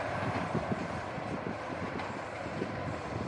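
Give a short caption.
Passenger train coaches rolling past on a curve.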